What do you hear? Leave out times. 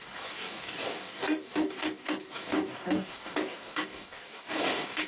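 Irregular sharp knocks of a metal tool striking rock as a caver digs in a tight cave passage.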